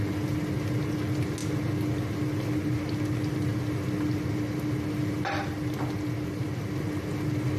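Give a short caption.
Chicken pieces sizzling in hot oil in a non-stick pan, with fine crackling over a steady hum.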